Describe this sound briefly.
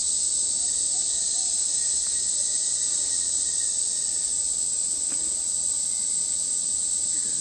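Rainforest insects droning.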